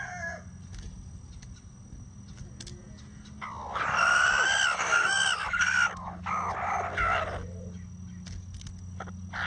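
Bantam rooster crowing once, a loud call of about four seconds starting about three and a half seconds in; shorter chicken calls sound at the start and near the end.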